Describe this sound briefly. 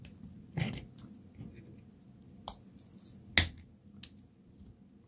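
Side cutters snipping coils off a 3D-printed silk PLA spring to shorten it: a handful of sharp plastic snaps spread out.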